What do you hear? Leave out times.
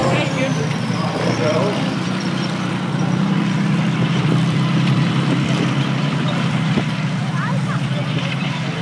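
Engines of vintage military vehicles driving slowly past one after another on grass.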